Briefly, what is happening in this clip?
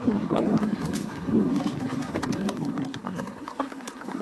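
Wind buffeting the microphone of a chest-mounted Xiaomi YI 4K action camera, a low rumbling rush with scattered knocks and rattles.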